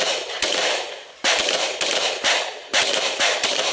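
Semi-automatic pistol firing about ten shots in quick, uneven strings with short pauses between them, each shot followed by a brief echo.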